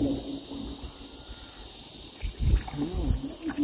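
A chorus of insects shrilling steadily and high-pitched, with no pauses.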